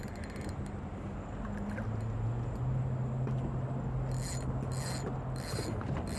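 Spinning fishing reel clicking as a fish comes on the line: a quick run of rapid clicks at the start, then four short bursts of clicking about half a second apart in the second half. A low steady hum runs underneath in the middle.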